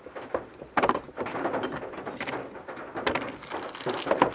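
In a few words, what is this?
plastic wrap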